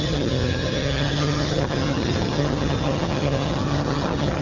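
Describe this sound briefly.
1991 Yamaha WR250 two-stroke dirt bike engine heard from on board the bike, revving up and down again and again as the throttle is worked.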